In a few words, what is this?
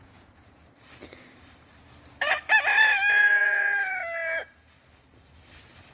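rooster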